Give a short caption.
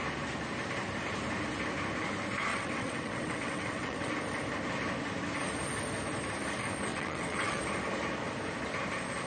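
A steady mechanical hiss.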